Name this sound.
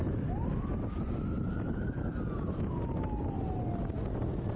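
police siren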